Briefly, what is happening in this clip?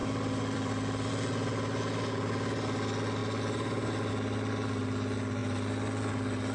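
John Deere 7930 tractor's six-cylinder diesel engine running steadily under load, pulling a PTO-driven forage harvester that is picking up and chopping windrowed grass.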